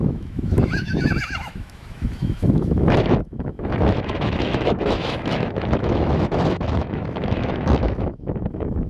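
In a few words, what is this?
horse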